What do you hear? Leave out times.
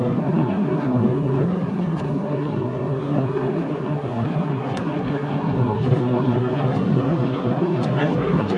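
Steady road noise from inside a moving car: tyre roar and engine hum at a constant cruising level, with a few faint ticks.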